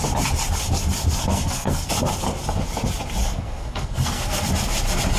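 Sandpaper rubbed by hand over a metal lawnmower handlebar tube, scraping off rust and old paint in quick back-and-forth strokes, with a brief pause about three and a half seconds in.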